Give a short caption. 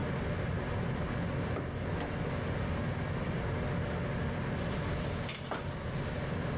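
Steady rumbling roar of a gas wok burner under a wok of boiling water, with three light knocks spread through it.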